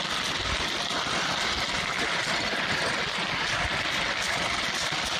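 Steady rushing noise of bicycle tyres rolling along a paved trail scattered with fallen leaves, with a few faint clicks.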